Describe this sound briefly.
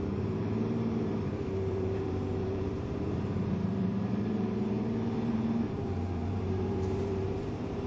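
Dennis Trident 2 double-decker bus heard from inside the saloon.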